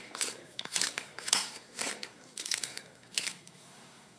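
Wooden pepper mill grinding peppercorns: a run of short crackly grinding strokes as the top is twisted back and forth, stopping about three and a half seconds in.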